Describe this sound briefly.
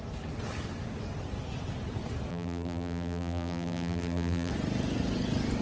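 Road traffic.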